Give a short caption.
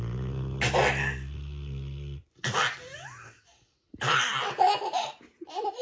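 A toddler laughing in repeated bursts.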